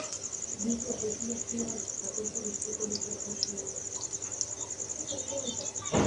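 Chicken nuggets frying in a pan of shallow oil, with small ticks and a short knock of a metal spatula against the pan near the end as the nuggets are lifted and turned. A steady, high, rapidly pulsing trill runs underneath throughout.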